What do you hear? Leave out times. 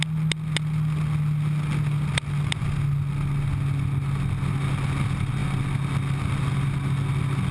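Suzuki Hayabusa inline-four engine running steadily at cruising speed, heard from on the bike.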